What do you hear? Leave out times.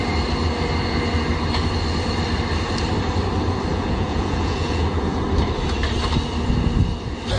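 Diesel engine of a Hyundai tracked excavator running steadily.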